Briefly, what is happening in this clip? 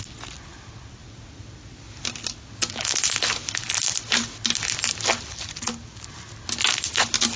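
Green slime with small beads mixed in, squeezed, stretched and pressed by hand, giving quick runs of sharp crackles and pops.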